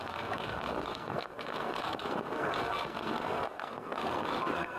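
Dense, unbroken crackle and popping of many firecrackers and fireworks going off at once all over a city, with no single bang standing out.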